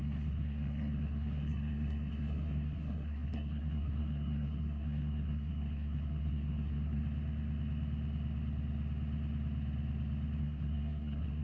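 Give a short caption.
Ford E-350's 7.3 L PowerStroke V8 turbodiesel, fitted with a Holset HX50 turbo and dual 5-inch exhaust, idling steadily.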